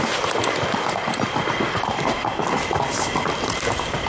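Footsteps of several people walking quickly on a hard stone floor. They come as a dense, irregular run of sharp overlapping steps.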